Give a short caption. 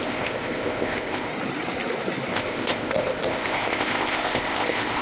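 Stream flowing steadily, with clusters of sharp knocks from a wooden pestle pounding red chilies in a wooden mortar.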